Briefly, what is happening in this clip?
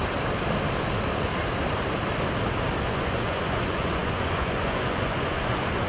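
River waterfall: brown water pouring over broad, stepped rock ledges into churning white water, a steady, loud rushing noise.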